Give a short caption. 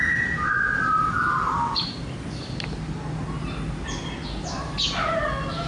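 Bird calls.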